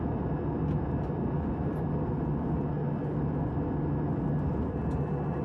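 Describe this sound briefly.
Steady cabin noise of an Airbus A320-214 at cruise, heard from inside the cabin: a continuous rush of airflow over a low engine drone from its CFM56 turbofans.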